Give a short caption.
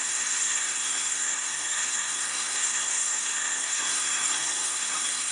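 Class 56 diesel locomotive, with its Ruston-Paxman V16 engine, approaching with a train of tank wagons, its wheels squealing on curved track.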